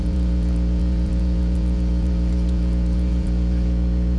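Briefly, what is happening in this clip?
Steady electrical mains hum with a buzzy stack of overtones, unchanging in level throughout.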